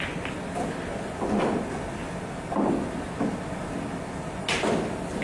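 Pool break in nine-ball: the cue strikes the cue ball into the racked balls with a sharp crack, followed by a clatter of balls colliding and hitting the cushions. Two more distinct knocks come about two and a half and four and a half seconds in.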